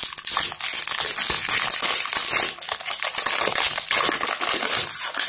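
Foil Pokémon booster pack (Evolutions) being torn open by hand, the foil wrapper crinkling and crackling continuously until the cards are out.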